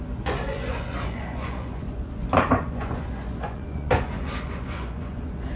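Food prep handling: sliced cucumber being gathered off a wooden cutting board and dropped into a glass bowl, giving a few soft knocks and clatters, three of them a little sharper, about a second and a half apart.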